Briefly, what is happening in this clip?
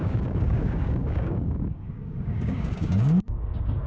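Drift car's engine revving hard during a slide, its pitch climbing again and again and holding near the top of the revs, with tyres squealing, heard from inside the car.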